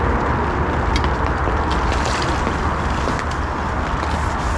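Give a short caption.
Water sloshing and trickling over a steady low rumble, with scattered small sharp clicks.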